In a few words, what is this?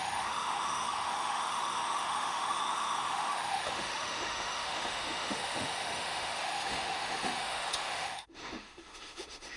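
heat gun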